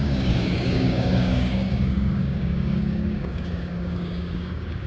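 Road traffic, led by a vehicle's low, steady engine drone that slowly fades toward the end.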